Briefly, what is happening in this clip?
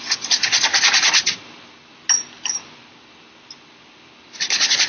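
Bristle paintbrush scrubbing a thin oil wash onto stretched canvas in rapid back-and-forth strokes.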